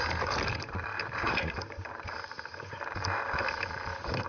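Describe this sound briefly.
Riding noise from a bicycle: wind buffeting the microphone along with tyre noise, steady and loud.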